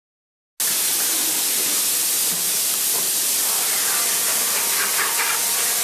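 A loud, steady hiss that starts abruptly about half a second in, with faint whirring tones under it in the second half, as an SMT solder-paste stencil printer runs its squeegee across the stencil.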